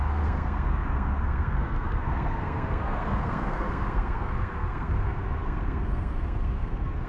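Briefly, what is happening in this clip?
Steady rushing noise of riding a bicycle along a road: wind on the microphone mixed with road noise.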